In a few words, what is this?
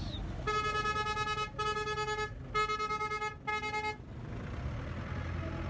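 car horn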